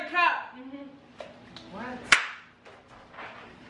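Voices and a couple of light taps, then one loud, sharp smack a little past halfway through.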